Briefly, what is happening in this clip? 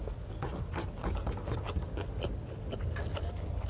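Close-miked eating by hand: wet chewing, lip smacks and crunching of rice in coconut-milk sauce and fried fish, with many sharp clicks throughout.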